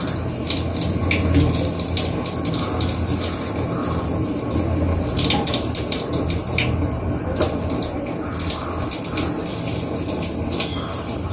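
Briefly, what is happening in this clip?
Hot starch water pouring and trickling out of a tilted metal rice pot as freshly cooked rice is drained, a steady flow with small irregular splashes.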